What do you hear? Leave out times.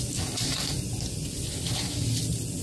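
Cumin seeds sizzling in hot oil in a kadhai: a steady hiss with scattered sharp pops and crackles, about five in all.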